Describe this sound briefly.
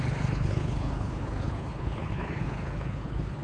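Road traffic.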